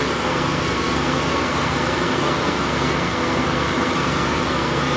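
Steady drone of idling heavy vehicle engines, an unchanging low hum.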